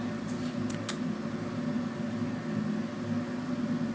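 Steady low mechanical hum, with a few faint clicks in the first second or so.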